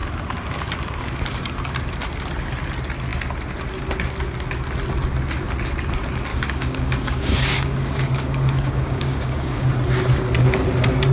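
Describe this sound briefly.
Brass HO-scale model steam locomotive running on the track: a rapid light clicking of wheels and mechanism on the rails.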